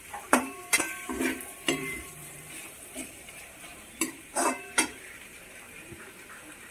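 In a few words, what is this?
spatula and pan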